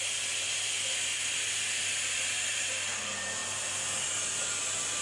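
Steady rushing hiss of air over a low, even hum, from the CNC's vacuum hold-down system drawing air through the pods.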